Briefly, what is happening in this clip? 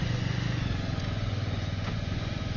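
Motorcycle engine running under load on a rough gravel road.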